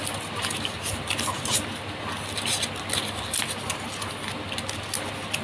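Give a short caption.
Plastic gift ribbon crinkling and rustling as it is folded and woven by hand, in short irregular crackles, over a faint steady hum.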